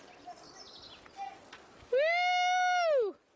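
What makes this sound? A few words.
child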